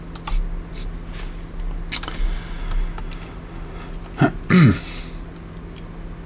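A man makes a short throat-clearing sound about two thirds of the way in. Before it come a few faint clicks, all over a low steady electrical hum.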